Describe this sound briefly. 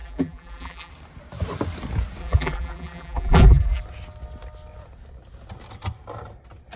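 Handling knocks and clicks inside a car cabin as someone settles into the driver's seat.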